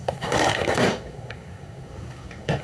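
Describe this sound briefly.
Makeup items knocking and rattling against each other and the plastic drawer dividers as they are handled in a vanity drawer: a few short clatters.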